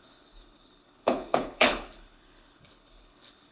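An egg knocked three times against the rim of a mixing bowl to crack it: three sharp taps about a quarter second apart, the last the loudest.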